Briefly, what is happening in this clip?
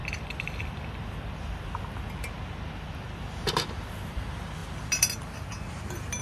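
Clinks and knocks of a metal kettle, a cast-iron teapot and small cups being handled and set down on a stone table.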